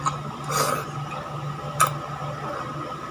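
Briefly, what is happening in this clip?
Mouth-close eating sounds.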